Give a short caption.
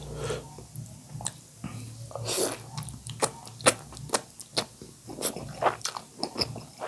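Close-miked mouth sounds of eating spicy noodle soup: wet chewing and lip smacking, many quick clicks, with a few louder slurps of noodles along the way.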